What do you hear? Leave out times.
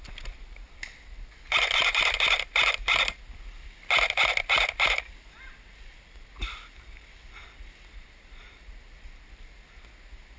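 Airsoft electric rifles firing full-auto bursts.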